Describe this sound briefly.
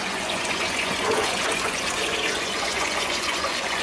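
Water trickling steadily in a garden water feature, with a few sharp clicks or knocks now and then.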